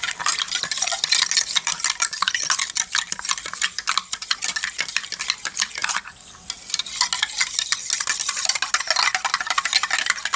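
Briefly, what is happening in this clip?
A spoon stirring milk with instant coffee and sugar in a stainless steel tumbler, clinking rapidly and continuously against the sides.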